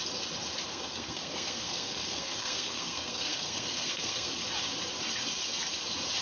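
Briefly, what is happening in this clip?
Italian sausage meat sizzling steadily as it browns in a frying pan, with occasional light clicks of a utensil against the pan as the meat is broken up.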